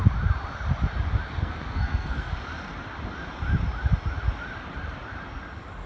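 A distant warbling siren, its pitch rising and falling about three times a second, fading out near the end, with wind buffeting the microphone.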